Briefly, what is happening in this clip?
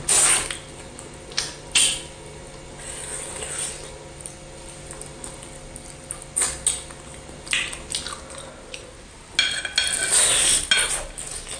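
Metal spoon and fork clinking and scraping against a plate of meatball soup in scattered sharp clicks, with close eating sounds in between.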